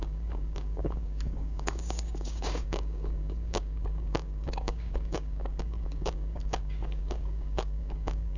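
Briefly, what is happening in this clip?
Close-up biting and chewing of a frozen ice cream bar with a crunchy pink coating: a dense run of small crunches and crackles, with a steady low hum underneath.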